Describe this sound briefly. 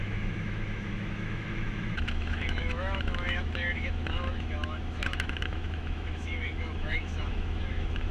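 Vehicle engine and road noise heard from inside the cab while driving.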